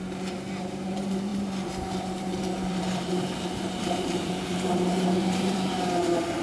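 Small outboard motor pushing an inflatable boat at speed with a steady drone. It grows louder as the boat comes closer, and its pitch drops near the end as the boat passes.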